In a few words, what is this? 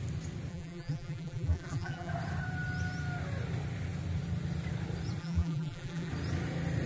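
rooster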